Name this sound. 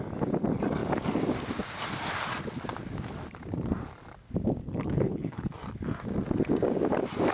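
wind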